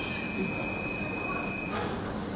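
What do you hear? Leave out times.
CAF Boa metro train braking to a stop at a platform.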